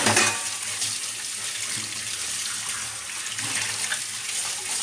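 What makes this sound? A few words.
water tap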